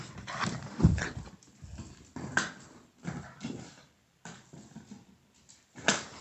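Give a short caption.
Labrador puppy scrambling after a balloon on a tile floor: irregular scuffs, patters and knocks of paws and claws on the tiles and the balloon bumping about.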